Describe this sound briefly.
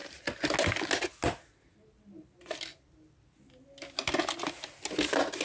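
VHS tapes and their cases being handled: plastic clicks, knocks and rustling in several short bursts with pauses between.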